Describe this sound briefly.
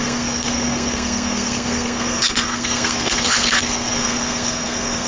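Electric circulator fan running with a steady hum and a thin high whine, broken by short bursts of rapid ticking and rattling from a bird feather poked into the spinning blades.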